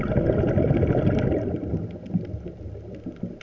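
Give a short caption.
Scuba diver breathing through a regulator underwater, heard through the camera housing.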